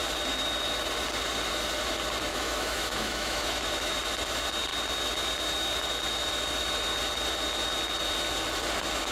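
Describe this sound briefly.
Taiwan Railway DT668, a D51-type steam locomotive, standing in steam with a steady hiss and a thin high whine.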